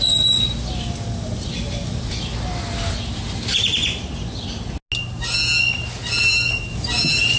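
Birds chirping and calling: scattered short high chirps, a quick trill about halfway through and a run of sharper chirps near the end, over a faint steady low hum.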